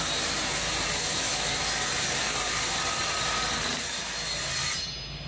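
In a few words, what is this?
table saw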